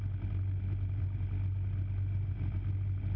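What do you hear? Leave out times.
MTD snowblower's 5 hp single-cylinder engine running steadily while clearing snow.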